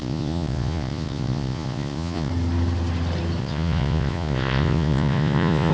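An engine droning steadily in the background, its pitch shifting about three and a half to four and a half seconds in and getting louder toward the end.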